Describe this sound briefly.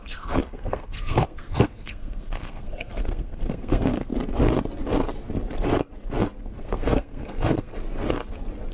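Chunks of hard frozen ice being bitten and chewed right at a clip-on microphone: a continuous run of loud, irregular crunches and cracks.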